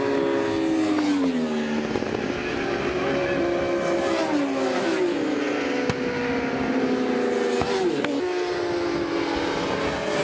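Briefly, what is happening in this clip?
Road-racing motorcycles pass at full speed one after another, each engine note dropping in pitch as it goes by. Several loud passes come in quick succession.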